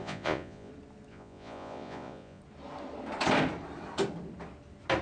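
Wooden kitchen base-cabinet door and pull-out shelf being worked by hand: sharp knocks at the start, a longer sliding rush about three and a half seconds in, and another knock near the end.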